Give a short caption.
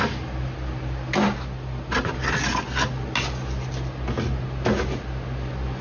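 Irregular clicks and knocks as quick-release bar clamps are undone and small metal sand-casting flasks and wooden boards are lifted, flipped and set down on a plastic tray.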